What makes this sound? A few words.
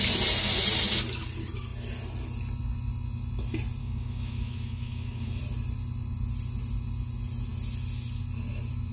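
water tap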